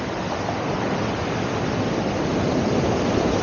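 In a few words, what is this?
waves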